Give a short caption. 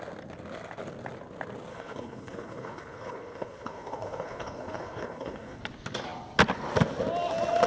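Skateboard wheels rolling on pavement.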